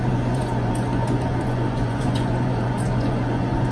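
Room tone: a steady low hum under a faint even background, with a few faint small clicks scattered through.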